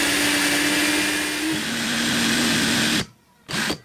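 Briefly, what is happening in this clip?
Cordless drill running steadily while it spins a small plastic part against sandpaper, with the hiss of abrasion over the motor whine.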